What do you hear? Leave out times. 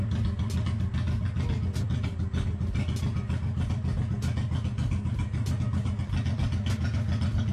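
1997 Honda VT1100 Shadow's V-twin engine idling steadily, a fast even pulse of exhaust beats through its chrome pipes.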